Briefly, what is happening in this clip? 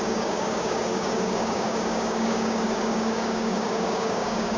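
TECO corn dryer running, its burner and large blower fan giving a steady rushing noise over a steady low hum.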